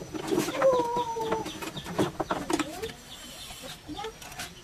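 A chicken clucking, one drawn-out call about a second in, among a few sharp knocks of hand tools set down and picked up on a wooden workbench.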